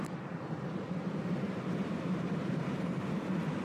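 Steady road and engine noise inside a moving car's cabin at highway speed, with one sharp click just after the start.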